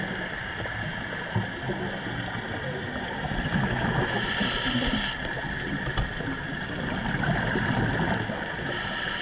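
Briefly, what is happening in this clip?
Underwater scuba-dive sound: a diver breathing through a regulator.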